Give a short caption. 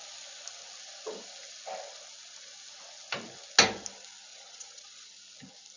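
Drop scone batter frying in oil in a hot pan: a steady sizzle with scattered small crackles.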